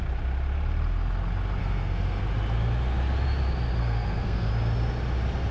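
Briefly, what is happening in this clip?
MAN Lion's City GL articulated diesel city bus running, heard from outside, with a heavy low engine rumble that swells and eases.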